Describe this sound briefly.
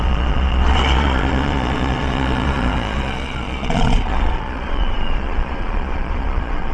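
Kenworth T600 truck's diesel engine idling steadily while its raised dump box is lowered.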